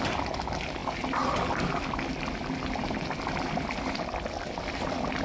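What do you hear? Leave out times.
Pork curry bubbling at a simmer in an aluminium pan, a steady wet bubbling with many small pops, with now and then the light scrape of a steel ladle stirring through it.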